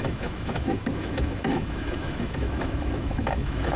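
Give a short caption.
Small plastic clicks and taps as a wiring-harness connector is handled and pushed into the steering motor's control module.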